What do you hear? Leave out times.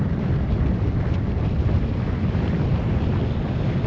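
Heavy, steady wind buffeting a helmet-mounted action camera's microphone, as on a moving motorbike.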